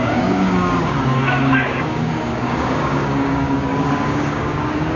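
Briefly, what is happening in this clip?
Stand-up jet ski engine revving hard again and again.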